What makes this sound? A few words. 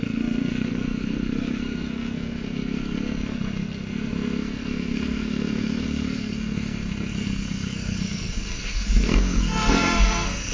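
train horn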